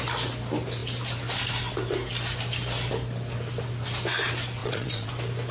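Children eating: scattered short smacks of chewing mouths and small clinks and scrapes of spoons on ceramic plates, over a steady low hum.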